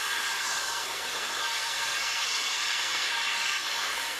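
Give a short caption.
BR Standard Class 4 4-6-0 steam locomotive 75078 moving off slowly with its coaches, steam hissing steadily from around its cylinders and from under the carriages, with small swells in the hiss.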